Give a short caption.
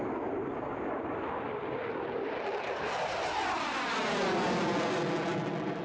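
USAF F-15 fighter jet passing overhead, a loud roar from its twin jet engines.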